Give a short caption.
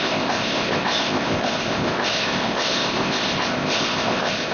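Marching drum line playing: snare drums, bass drums and crash cymbals beating a steady rhythm of sharp, evenly repeating strokes.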